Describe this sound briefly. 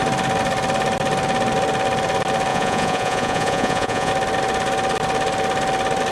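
Steady mechanical whirr of a running film projector, with a constant high-pitched tone over an even hiss.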